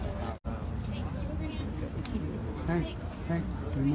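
Several people talking among themselves close by, over a steady low rumble. The sound cuts out for an instant about half a second in.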